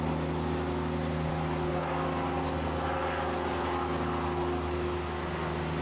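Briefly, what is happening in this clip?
Clothes dryer exhaust blowing out through a roof vent on the dryer's first run after the duct was cleaned.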